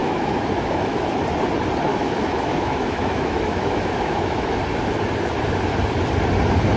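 Shallow wash of a spent ocean wave sliding over wet sand at the water's edge, a steady rushing hiss that grows a little louder near the end.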